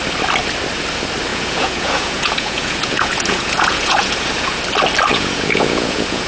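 A French bulldog wading and splashing in a shallow stream. A run of small, sharp splashes comes about two and a half to four and a half seconds in, over the steady trickle of the water.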